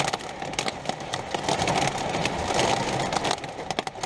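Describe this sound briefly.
Heavy storm rain beating on an RV's roof and windows: a dense, loud, steady noise full of sharp hits.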